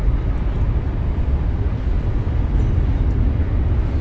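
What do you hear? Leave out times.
Slow-moving intermodal freight train's container wagons rolling past with a steady low rumble.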